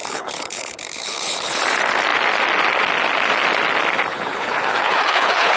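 Air rushing past a paramotor pilot in a spiralling 360 descent, an even rushing noise that swells about one and a half seconds in and again near the end.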